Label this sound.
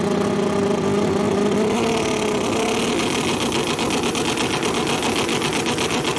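motorcycle engine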